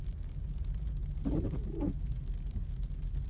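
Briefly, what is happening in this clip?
Steady low rumble of a car driving through heavy rain, heard from inside the cabin.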